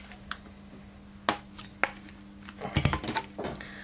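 Hard plastic clicks and knocks as a vacuum hose handle fitting is pressed at its locking lugs and popped off the hose: a sharp click about one and a half seconds in and a quick cluster of clicks near the end.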